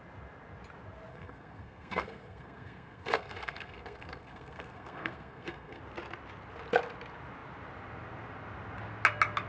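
Scattered sharp wooden clicks and knocks, a handful spread out and a quick run of three near the end, as sticks and ritual items are handled at a lit havan fire pit.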